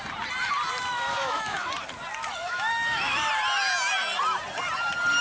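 Many high-pitched children's voices shouting and calling over one another, loud and continuous.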